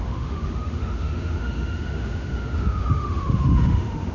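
A siren wailing: one long tone that rises and then slowly falls in pitch. Under it, wind rumbles on the microphone, with a heavier buffet about three and a half seconds in.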